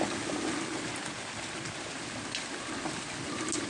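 Light rain falling: a faint, steady patter with two sharper drop ticks, one about two and a half seconds in and one near the end.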